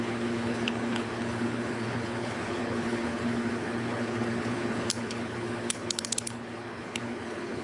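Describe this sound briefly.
A steady machine hum that runs unchanged throughout.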